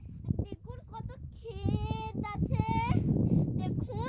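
A young child's high-pitched voice, talking in short bursts and then drawing out two long, wavering notes about two and three seconds in.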